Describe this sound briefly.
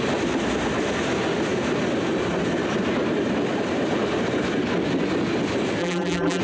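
Freight cars of a long mixed freight train, boxcars and centerbeam lumber flatcars, rolling past close by: a loud, steady noise of steel wheels running on the rails.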